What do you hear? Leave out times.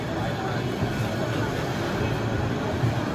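Narrow-gauge passenger coaches of the Molli steam railway rolling past at close range, a steady rumble of wheels on the rails.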